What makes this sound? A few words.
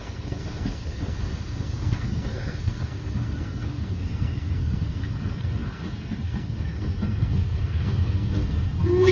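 steam train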